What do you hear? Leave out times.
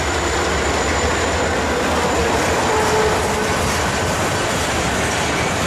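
Norfolk Southern freight train passing close by. Its diesel locomotives, an EMD SD70M-2 leading a GE D9-44CW, drone past first.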